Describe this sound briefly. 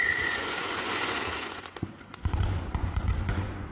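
Fireworks going off.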